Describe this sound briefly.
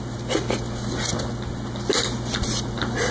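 Three-week-old Icelandic Sheepdog puppies at play.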